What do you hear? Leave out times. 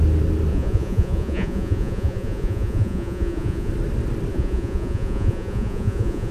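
A steady low rumble of an idling engine, with a few held low tones running through it.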